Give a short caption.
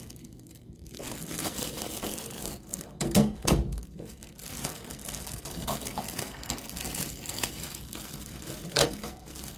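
Thin plastic carrier bag crinkling and rustling as it is grabbed and carried. A few sharp knocks cut through.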